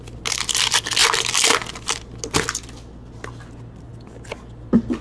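Hockey card pack wrapper torn open and crinkled, a rustling burst lasting about a second and a half, followed by a few light clicks and taps as the cards are handled.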